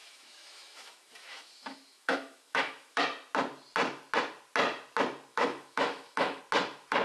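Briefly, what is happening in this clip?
Rubber mallet striking a particleboard shelf panel to seat it onto its wooden dowels.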